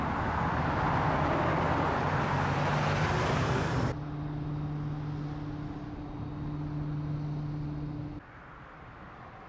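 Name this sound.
car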